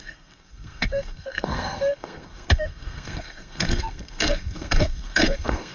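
Long-handled pointed digging spade chopping and scraping into dry, grassy soil: a series of sharp strikes with loose dirt scraping between them, quickening in the second half.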